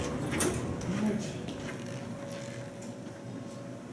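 Footsteps on a hard stone floor as people walk out of an elevator car, a few separate steps, over a steady low hum.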